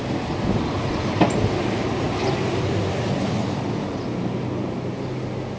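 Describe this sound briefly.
Steady rumble of city street traffic below an upper-floor window.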